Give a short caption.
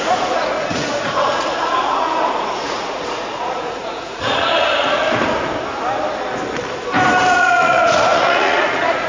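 A kickboxing bout in a large hall.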